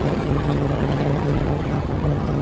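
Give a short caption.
Steady rushing noise of wind on the microphone and sea waves washing on a rocky shore.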